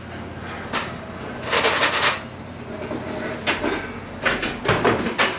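Short rustling and clattering handling noises, with a heavier thump about five seconds in, from a man working at an aluminium stepladder and stepping down from it.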